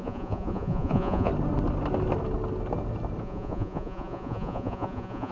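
A four-wheel drive's engine running steadily at crawling speed, heard from inside the cabin, with scattered knocks and rattles from the body as it rolls over a rough dirt track.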